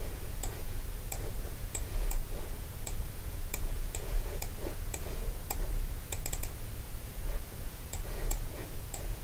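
Computer mouse clicking at irregular intervals, about two clicks a second, with a quick run of three about six and a half seconds in. A faint low hum runs underneath.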